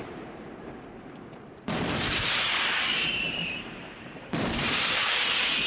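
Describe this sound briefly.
Daylight fireworks display.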